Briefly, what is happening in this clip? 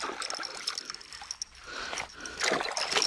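A hooked fish splashing and thrashing at the surface beside the kayak as it is played on a bent rod, in irregular bursts of splashing.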